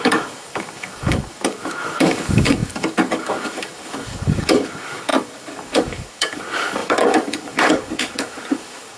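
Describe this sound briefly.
Cable plugs being pushed into the rear ports of a Macintosh IIci by hand: irregular clicks, taps and rattles of connectors and cables against the computer's plastic back panel.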